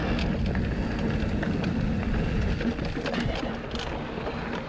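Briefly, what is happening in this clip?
Riding noise from a 2021 Trek Rail 7 mountain bike on a dirt trail: a steady low rumble of wind buffeting the microphone and tyres on the track, with a few sharp rattles and clicks.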